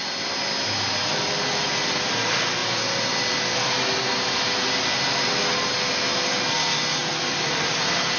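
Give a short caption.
Woodworking CNC machining center running, its spindles cutting and shaping a wooden workpiece: a loud, steady machine whine and rush.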